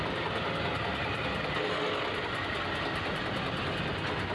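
Diesel tractor engine idling steadily.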